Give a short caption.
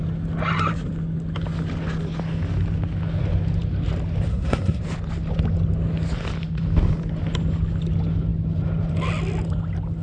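A steady low motor hum under rumbling noise, with scattered clicks and brief rustles from handling a fishing rod and spinning reel.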